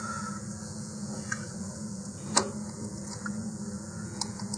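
Small clicks and taps of hard plastic model rocket parts being handled by hand, with one sharper click a little past halfway, over a low steady hum.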